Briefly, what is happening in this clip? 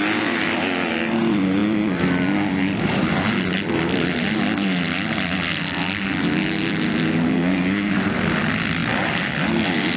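Several MX2-class motocross motorcycles racing, their engines revving up and down through the gears so the pitch keeps rising and falling as they pass.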